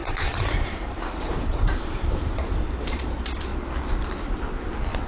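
Labrador puppy's claws clicking and skittering irregularly on a tile floor as it runs and jumps about.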